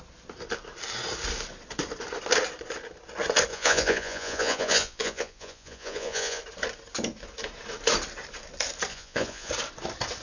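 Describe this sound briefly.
A long cardboard shipping box being worked open by hand and its wrapped contents pulled out: irregular scraping and rustling of cardboard and packing, with many small knocks and clicks.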